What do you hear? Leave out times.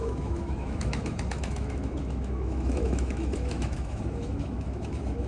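A flock of domestic pigeons cooing.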